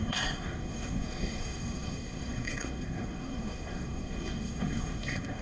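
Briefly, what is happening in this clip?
A child chewing a piece of pineapple with the mouth open, giving faint wet smacks and clicks.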